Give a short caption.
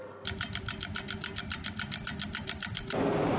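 A single metal clink.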